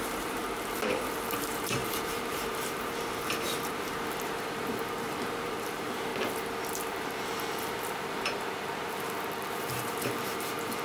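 Kitchen knife slicing through thick deep-fried tofu and tapping down on a plastic cutting board: about six sharp knocks a second or two apart, the loudest about a second in, over a steady background hum.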